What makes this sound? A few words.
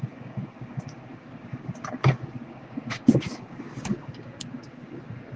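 computer mouse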